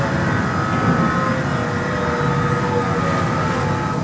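A steady, motor-like hum with faint, slightly wavering tones, heard through the room's speakers during a projected video clip.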